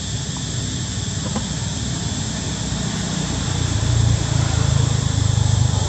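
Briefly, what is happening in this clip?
Steady high-pitched insect drone, typical of cicadas.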